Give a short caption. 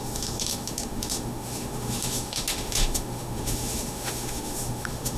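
Close-miked handling of shrink-wrapped card sleeves and other plastic packaging: irregular crinkles, light taps and sharp clicks in small clusters. A faint steady hum runs underneath.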